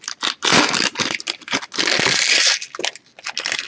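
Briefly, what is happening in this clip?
Foil and plastic wrappers of baseball card packs being torn open and crinkled by hand, in irregular bursts of crackling with short pauses between them.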